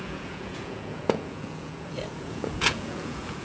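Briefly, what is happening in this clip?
A metal cylinder head and tools being handled.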